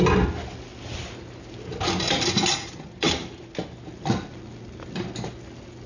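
Metal cookware and utensils clattering: a heavy knock just after the start, a rattling clatter near the middle, then a few sharp clinks.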